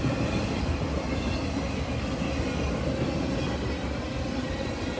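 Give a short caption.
Freight cars of a fast-moving Norfolk Southern train rolling past: a steady, loud rumble and clatter of steel wheels on rail, with a faint high wheel squeal running through it.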